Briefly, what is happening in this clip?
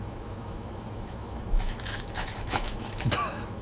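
Trading-card pack wrappers being torn open and crinkled, with light rustling and handling of cards, in irregular bursts.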